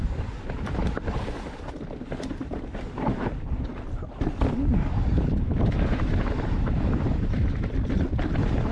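Mountain bike riding fast over a dirt trail: wind buffeting the microphone, tyre rumble and frequent sharp rattles and knocks from the bike, louder from about halfway through.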